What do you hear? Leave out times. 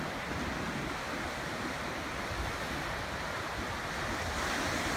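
Ocean surf.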